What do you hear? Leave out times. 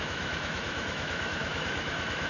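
Mobile rice mill running: the engine and the rice huller it drives make a loud, steady mechanical din with a rapid low beat.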